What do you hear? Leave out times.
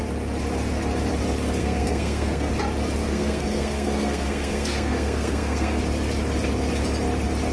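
Steady low workshop hum with an even hiss, and a few light metallic clinks as metal pressure-cooker pots are handled and stacked.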